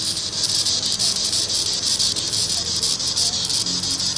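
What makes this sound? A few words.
cicada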